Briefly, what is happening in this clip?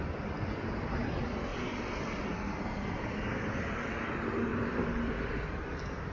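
Traffic on a busy multi-lane city street.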